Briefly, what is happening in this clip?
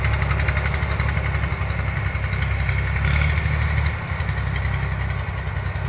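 Tractor engine running steadily under load while driving a trailed air-blast orchard sprayer (atomizer), whose fan blast and spray add a constant rushing. The sound shifts abruptly a few times as the tractor is heard from different distances.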